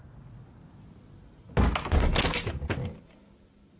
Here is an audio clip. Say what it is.
plastic window open/close
Window of my apartment being closed/open.
Recorder with Sennheiser MKH 8060 and Zoom F4.
Mono
close, open, window